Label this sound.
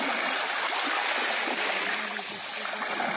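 splashing water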